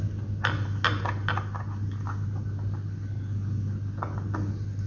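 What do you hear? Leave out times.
A small precision screwdriver and fingers working on the metal parts of an opened hard disk drive, unscrewing the cable connector of the read/write head assembly: irregular light metallic clicks, ticks and taps over a steady low hum.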